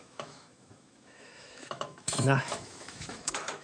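Metal utensils clinking against china plates as pasta is served: a few separate sharp clinks.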